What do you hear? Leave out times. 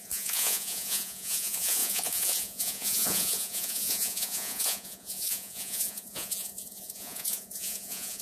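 Plastic packaging crinkling and rustling as the parts of a new deep fryer are unwrapped and handled, with irregular light clicks from the wire-mesh fry baskets being moved.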